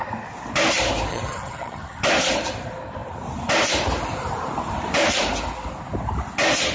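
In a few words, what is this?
pile driver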